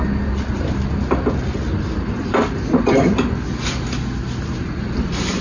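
A few light knocks and clinks as espresso-machine parts (a glass jug with a plastic lid, small metal cups) are set down and handled on a wooden counter, with the sharpest knock a little under two and a half seconds in. Plastic wrapping rustles between them.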